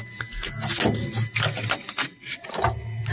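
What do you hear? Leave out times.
Irregular metal clicks, taps and scrapes as a DEF doser valve, its three bolts already out, is worked loose and lifted off the exhaust aftertreatment housing.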